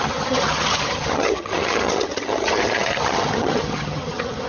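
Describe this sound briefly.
Honey bees from a colony nesting in a wooden wine barrel buzzing in a steady hum, with single bees flying close past, their buzz swelling and fading.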